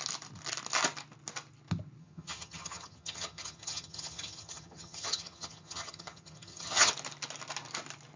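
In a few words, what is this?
foil wrapper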